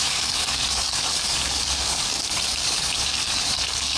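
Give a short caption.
Fish frying and sizzling in a pan on a portable gas burner, a steady hiss that slowly fades.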